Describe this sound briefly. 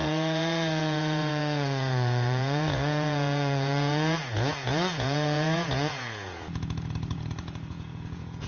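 Echo CS-620PW two-stroke chainsaw bucking a downed pine log into rounds.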